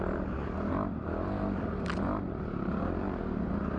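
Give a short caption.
Dirt bike engine running hard as it is ridden over rough trail, the revs rising and falling continuously, with a few sharp knocks.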